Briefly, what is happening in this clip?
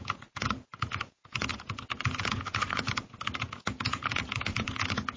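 Typing on a custom 60% mechanical keyboard with lubed Cherry MX Black linear switches, a carbon fiber plate, a bamboo case and PBT keycaps.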